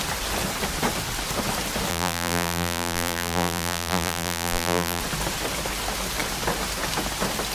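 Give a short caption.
Steady rain falling, with many separate drops ticking close by against an even hiss.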